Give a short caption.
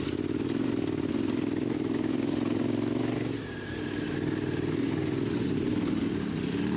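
KTM 1290 Super Adventure R's V-twin engine, fitted with a Wings aftermarket exhaust, pulling up a rough, rocky track, its revs rising and falling as the throttle is worked.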